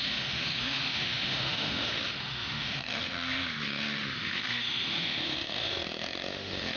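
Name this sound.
motorcycle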